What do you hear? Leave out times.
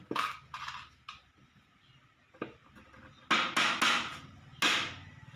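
Hammer driving nails into the wooden lid boards of a box.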